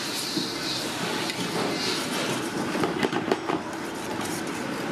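Wire whisk stirring thick sauce in a stainless steel pot, its wires rattling and scraping against the metal, with a run of sharper clicks about three seconds in over a steady background hiss.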